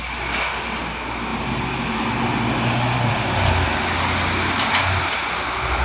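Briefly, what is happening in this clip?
A van driving past on the street.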